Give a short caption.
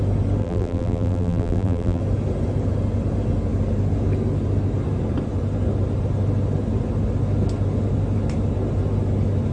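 A steady low hum with a strong deep tone, unchanging throughout, with a few faint scattered clicks and taps from cables and a plastic junction box being handled.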